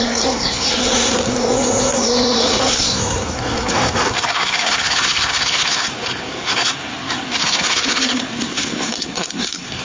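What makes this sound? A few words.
insect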